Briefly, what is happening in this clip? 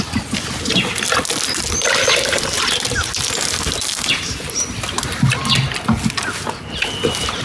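Scattered short clicks and knocks from objects being handled, with a few brief bird chirps.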